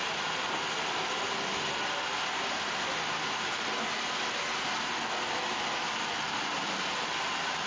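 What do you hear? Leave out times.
iRobot Roomba robot vacuum running on a hardwood floor: a steady whirring hiss of its suction motor and spinning brushes, with a faint high whine.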